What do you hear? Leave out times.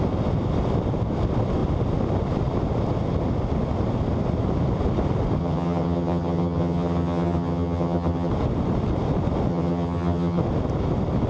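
Steady, loud rush of wind noise on the microphone mixed with engine and tyre noise from a Saleen car running at high speed, with no distinct engine note or change in pace.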